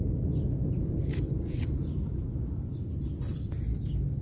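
Outdoor garden ambience: a low steady rumble with a few faint bird chirps, and three short sharp clicks spread over a few seconds.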